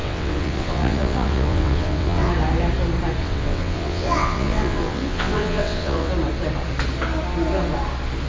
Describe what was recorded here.
in the station hall, Traffic Sound, Sony PCM D50+ Soundman OKM II